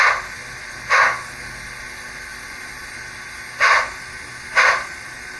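Gauge 1 model train running slowly past, heard as short hissing bursts in pairs about a second apart. One pair comes at the start and another about three seconds later, over a steady faint hiss.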